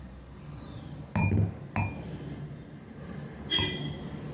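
A metal spoon clinks against glass, three times close together about one and a half seconds in and once more about three and a half seconds in, each with a short high ring, as coffee cream is spooned into a glass cup.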